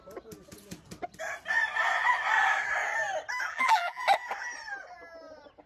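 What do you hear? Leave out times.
Game roosters crowing.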